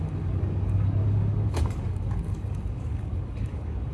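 Steady low engine rumble of a motor vehicle running close by, with one sharp click about one and a half seconds in.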